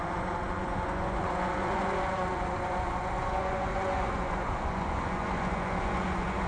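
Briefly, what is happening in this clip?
DJI S800 hexacopter's six electric motors and propellers humming steadily, several tones shifting in pitch as the drone descends and sets down.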